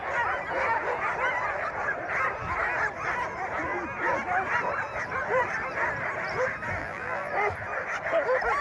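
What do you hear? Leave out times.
A chorus of Alaskan husky sled dogs barking and yelping excitedly in harness, many at once and without a break: the eager din of a team pulling to get going at a race start.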